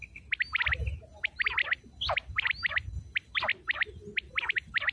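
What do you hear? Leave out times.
Male common quail calling: short, sharp, repeated calls, often in quick groups of two or three notes.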